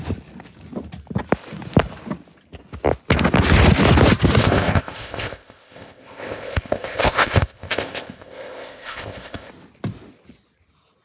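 Handling noise from a small action camera being picked up and moved about: scattered knocks and clicks, with two louder spells of rubbing against the microphone, the first about three seconds in and lasting over a second, the second a shorter one about seven seconds in.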